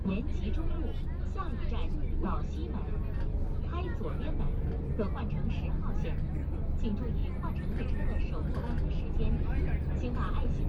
Huangpu District, Shanghai - Line 8 (Shanghai Metro)
From South Xizang Road Station to Laoximen station, Binaural recording, Zoom H6+ Soundman OKM II
Shanghai, China, 29 November 2013, ~16:00